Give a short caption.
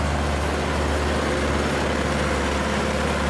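Massey Ferguson tractor diesel engines running steadily, a low even throb that holds level throughout.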